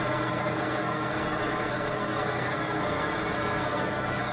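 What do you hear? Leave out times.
An engine idling steadily, with no change in pitch or level.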